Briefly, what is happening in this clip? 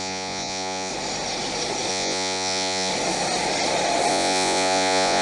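A passenger train passing on the rails.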